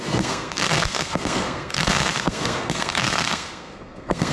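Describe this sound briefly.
Epic Fireworks 'Summer Time' 16-shot 200-gram consumer cake firing shot after shot.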